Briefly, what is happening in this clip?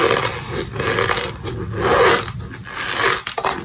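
A mouthful of dry Argo cornstarch being chewed close to the microphone.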